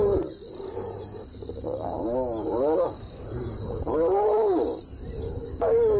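Hyenas calling during a fight as a group bites one hyena: three drawn-out calls that rise and fall in pitch, one at the start, one about two seconds in and one about four seconds in.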